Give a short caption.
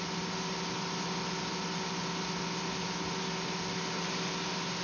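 Bus engine and tyre noise heard from inside the cabin while the bus drives at a steady speed: a loud, unchanging drone with a constant hum.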